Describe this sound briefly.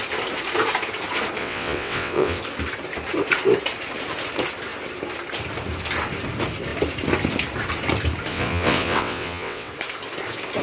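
Piglets feeding: a steady crackle of chewing and scuffling, with short grunts now and then.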